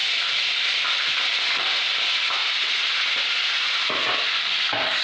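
Seasoned pork strips sizzling steadily in very hot oil in a pan, just after they hit the oil, with a couple of light clicks about four and five seconds in.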